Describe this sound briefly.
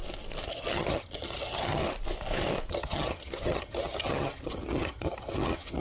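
Crushed, crumbly ice being chewed close to a clip-on microphone: dense, rapid crunching and crackling as the ice breaks between the teeth, continuing without a break.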